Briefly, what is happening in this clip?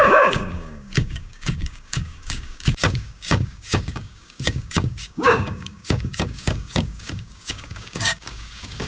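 Large knife chopping herbs on a wooden block in rapid, steady knocks.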